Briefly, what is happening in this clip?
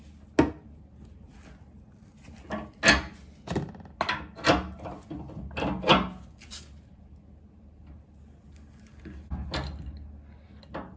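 Scattered metal clinks and knocks of a spanner working the brass compression nuts of a radiator valve on copper pipe, in short clusters.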